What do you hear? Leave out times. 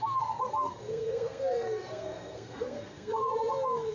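Perkutut Cemani (zebra dove) cooing in repeated phrases of low arching coos.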